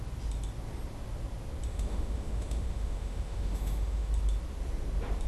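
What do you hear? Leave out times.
Computer mouse clicking.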